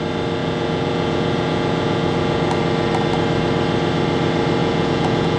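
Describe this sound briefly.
Steady hum of a CNC stone-engraving machining centre running: several held tones over a hiss.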